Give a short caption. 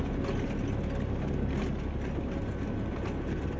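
Vehicle driving on a dirt bush track: a steady low rumble of engine and road noise that slowly fades.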